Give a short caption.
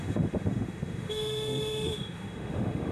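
Motorcycle engine running.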